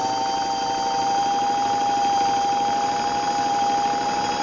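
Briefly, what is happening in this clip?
Freshly oiled Singer 257 Fashion Mate sewing machine running under its foot control.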